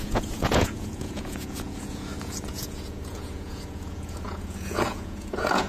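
A corgi gnawing on the edge of a wooden crate, her teeth crunching and cracking the wood in a few sharp snaps: a quick double crack about half a second in, and two more near the end.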